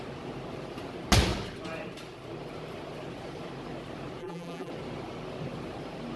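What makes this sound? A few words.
pad strike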